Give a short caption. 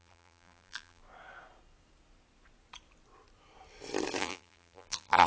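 Close-miked eating sounds: slurps of hot ramen and soup, with light clicks of chopsticks and a spoon against the bowls.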